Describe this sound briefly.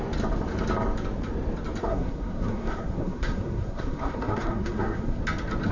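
Irregular light clicks and ticks of small metal parts: dome-shaped end-cap nuts being picked up and threaded by hand onto the ends of a chrome-plated metal dish rack frame.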